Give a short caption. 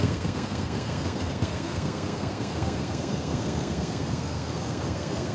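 Honda Forza scooter riding along: steady engine and road drone with wind noise on the microphone.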